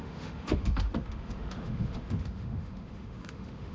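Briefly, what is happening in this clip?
Wind rumbling on the microphone.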